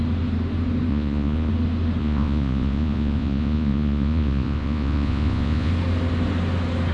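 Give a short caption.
Hyundai hydraulic excavator's diesel engine running steadily, over the rushing of a river.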